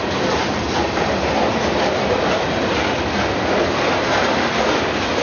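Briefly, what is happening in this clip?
Freight train of open-top hopper cars rolling past close at trackside: steady rumble and clickety-clack of steel wheels over the rail joints.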